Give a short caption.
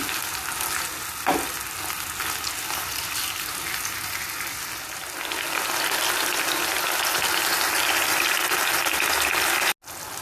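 Tomato slices frying in olive oil in a frying pan: a steady sizzle with fine crackling.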